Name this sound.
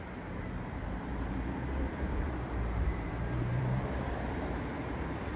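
ambient rumble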